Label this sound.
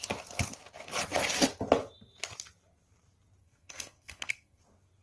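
packaging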